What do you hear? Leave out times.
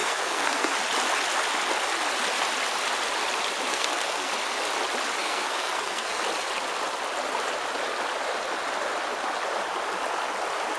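Muddy floodwater from a cloudburst rushing along a flooded street and over its grass verges.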